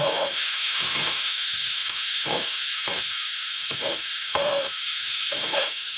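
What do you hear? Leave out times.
Tofu, black soybeans and tomatoes frying in a non-stick wok.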